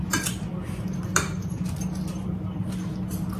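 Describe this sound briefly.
Knives and forks clicking and scraping on plates while steak is cut, in scattered irregular strokes over a steady low hum.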